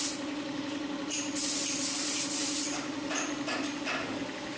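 Spray gun hissing in on-off bursts, three times, each up to about a second and a half long, over the steady hum of a running motor.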